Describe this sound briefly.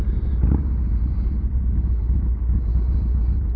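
Motorcycle engine running low and steady as the bike rolls slowly at low speed.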